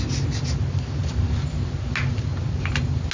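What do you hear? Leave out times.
Green felt-tip marker drawn across paper in a wavy line.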